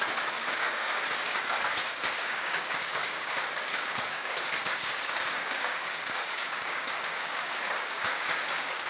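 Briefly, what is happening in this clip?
Heavy rain mixed with hailstones falling on corrugated metal roofing: a dense, steady, loud rush of countless small hits that keeps up without a break.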